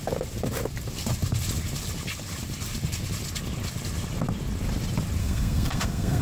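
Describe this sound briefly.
Kitchen handling sounds: a metal spoon clinking and scraping in a cooking pot and a plastic salt container being handled and put down on the counter, as scattered sharp knocks.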